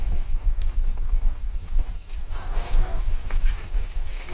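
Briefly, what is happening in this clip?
Wind buffeting the microphone, with a constant low rumble.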